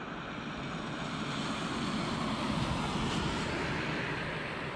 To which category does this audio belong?
Soundscapes > Urban